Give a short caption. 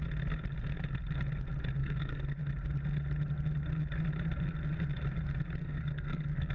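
ATV (quad bike) engine running steadily while riding over a dirt track, without letup.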